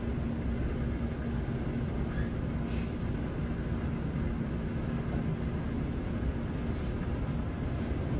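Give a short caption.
Diesel being pumped through a filling-station nozzle into a truck's fuel tank.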